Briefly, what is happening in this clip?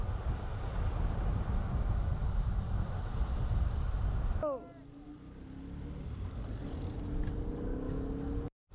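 Wind buffeting the microphone of an action camera on a moving road bike, with tyre noise on the tarmac, as the rider rolls along in a group of cyclists.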